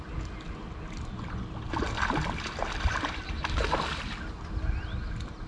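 Wind rumbling on the microphone and water slapping a small boat's hull. From about one and a half seconds in there is a run of splashes and clicks as a hooked trout is reeled in to the boat.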